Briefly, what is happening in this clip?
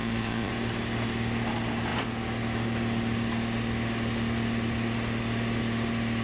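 Car crusher's engine and hydraulic press running steadily under load as the lid presses down on a stack of cars.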